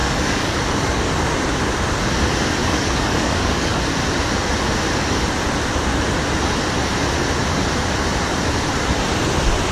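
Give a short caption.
Steady rushing of a whitewater rapid heard close from river level.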